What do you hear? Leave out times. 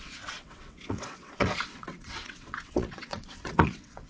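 Gloved hands rubbing barbecue sauce and seasoning into a whole raw duck: wet squishing and crackling of the gloves.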